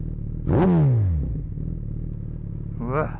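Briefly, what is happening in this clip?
Suzuki B-King's 1340 cc inline-four idling and revved at standstill with about nine throttle blips, each rising sharply and dropping back to idle.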